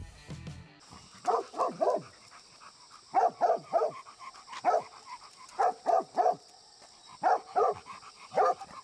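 A dog barking repeatedly in short groups of two or three barks, then a drawn-out whine near the end.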